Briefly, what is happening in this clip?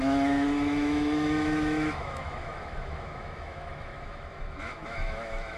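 Dirt bike engine under way, recorded on the bike.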